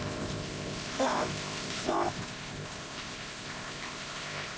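Rain pouring steadily in an even hiss, with two brief voice sounds, a moan or a word, about one and two seconds in.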